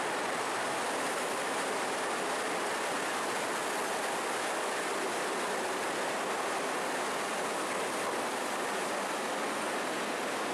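CTA 2600-series 'L' train pulling out of an elevated station, its wheels and motors making a steady, loud noise on the track as it moves away.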